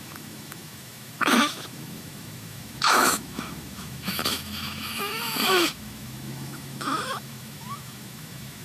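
Sleeping newborn baby making short noisy breaths and grunts, four in all, the loudest about two and a half seconds in, with a brief squeaky whimper in the middle.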